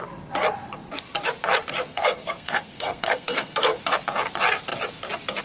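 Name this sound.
frying pan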